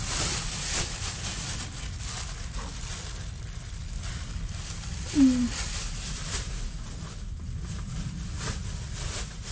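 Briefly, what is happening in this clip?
Thin plastic shopping bag rustling and crinkling as it is handled and rubbish is stuffed into it.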